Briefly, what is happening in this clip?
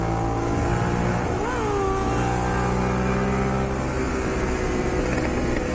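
Ducati Monster 821's Testastretta L-twin engine pulling away and accelerating.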